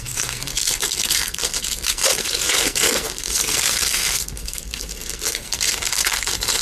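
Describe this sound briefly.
Foil wrappers of 2019 Panini Legacy Football card packs crinkling and tearing as packs are opened and the cards handled.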